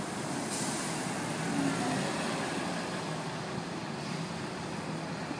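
Road traffic noise: a car pulling away from the kerb while a bus runs close by, a steady engine and tyre rumble.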